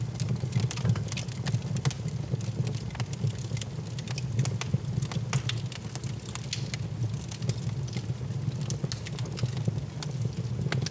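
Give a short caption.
Log fire in a fireplace crackling, with irregular pops and snaps over a steady low rumble.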